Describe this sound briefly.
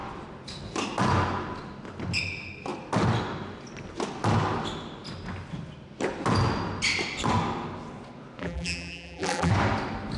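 Squash rally.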